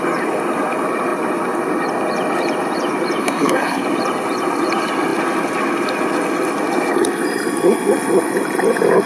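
A topwater frog lure worked across shallow, weedy water: a run of small, irregular splashes and plops from about seven and a half seconds in, over a steady low hum.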